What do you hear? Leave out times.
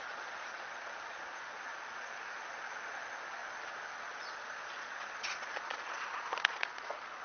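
Steady high-pitched buzzing of insects.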